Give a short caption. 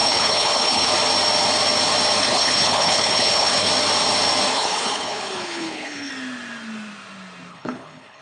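Vacuum cleaner drawing air through a core-drill dust shroud, running steadily.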